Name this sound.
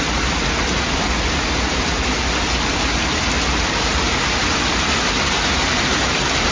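rain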